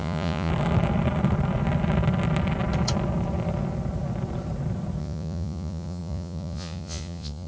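Delta II rocket's engines, with its four solid rocket motors, heard in flight as a low rumble with crackle. The rumble swells about half a second in, then slowly fades as the rocket climbs away, with a few sharp clicks near the end.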